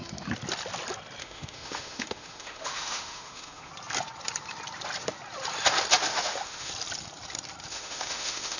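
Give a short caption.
Live eels and small fish slapping and wriggling in a wet plastic crate, with splashes and trickling water.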